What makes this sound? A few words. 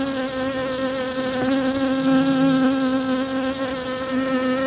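insect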